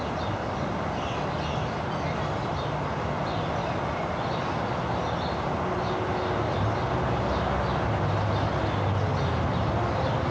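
Steady outdoor background noise: a low rumble with a constant hiss, slightly louder in the second half, with faint high chirps now and then.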